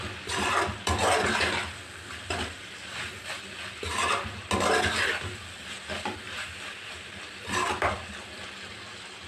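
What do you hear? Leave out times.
A perforated metal spoon stirring and scraping pieces of mutton intestine around a metal kadai while the spice powder fries and sizzles in the oil, with a few sharp knocks of the spoon against the pan.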